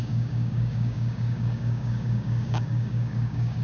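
Steady low hum with a fast, even pulse, and a single light click near the end.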